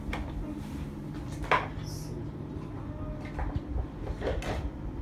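Scattered clicks and clatter of CDs and their cases being handled while someone looks for another disc, the loudest click just under two seconds in, over a faint steady hum.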